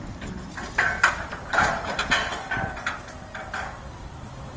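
Metal clanking and rattling as racks of truck parts are handled and a forklift drives up: a dense run of knocks from about a half to three and a half seconds in. A steady low hum comes in near the end.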